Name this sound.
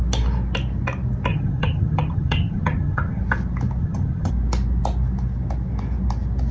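clicks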